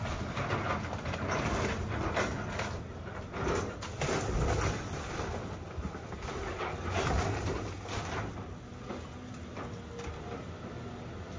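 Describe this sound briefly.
Excavator with a demolition grapple tearing apart a wood-frame house: its diesel engine runs steadily under an irregular clatter of cracking, splintering timber and crashing debris.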